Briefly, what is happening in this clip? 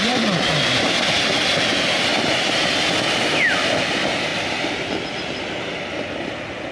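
Triplex TXF934 smoke generator hissing as its yellow smoke charge burns, with only one of its two ends lit because the other failed to ignite.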